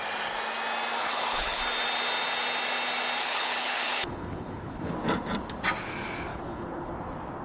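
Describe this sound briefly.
A run of short workshop tool sounds cut one after another, with sudden changes between them: power tools cutting and working steel, among them a jigsaw sawing through a steel bracket.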